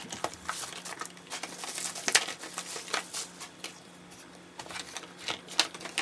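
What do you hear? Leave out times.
Plastic mailer bags and packaging rustled and crinkled by hand in scattered crackles.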